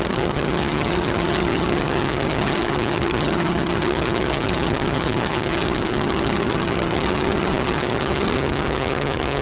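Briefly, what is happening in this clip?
Yamaha FZR400's inline-four engine at high revs, heard from an onboard camera over a constant rush of wind and engine noise. The engine note holds high and climbs slowly for most of the stretch.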